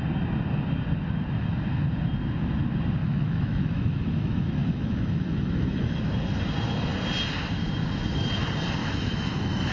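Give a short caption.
Twin turbofan engines of a J-AIR Embraer regional jet spooling up on the runway.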